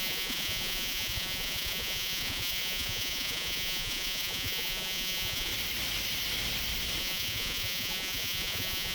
Soundscapes > Urban
AMBRurl-Summer Night, cicadas, distant thunder, 11PM QCF Trussville Alabama iPhone SE2 with Rode i-XY
A late summer night in a wooded neighborhood, Central Alabama. Cicadas, distant thunder.
Summer, cicadas, night, insects, field-recording, thunder